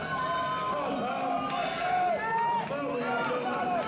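Spectators' voices shouting and calling out over one another, with crowd chatter in a large hall.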